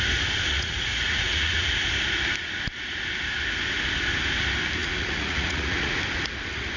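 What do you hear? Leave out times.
Loud rush of wind over a helmet camera's microphone after the exit from a cliff in a BASE jump. A few sharp clicks mark the jump.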